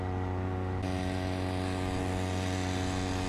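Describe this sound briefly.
3.5 hp two-stroke outboard motor running steadily.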